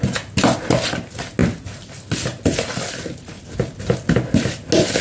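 Irregular knocks and clinks of a utensil against a mixing bowl as muffin batter ingredients are stirred together, about one or two strikes a second.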